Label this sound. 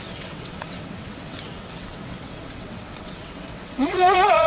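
goat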